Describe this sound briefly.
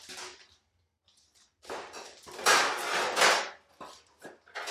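Packaging and new sheet-metal floor-pan panels being handled and laid out.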